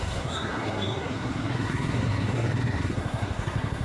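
Street traffic, mostly motorbike engines running close by: a steady low engine rumble that swells slightly partway through.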